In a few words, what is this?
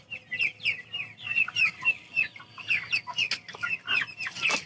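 chicken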